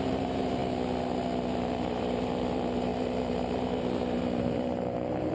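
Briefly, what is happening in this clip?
Paramotor engine and propeller running steadily in flight.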